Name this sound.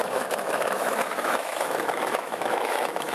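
skateboard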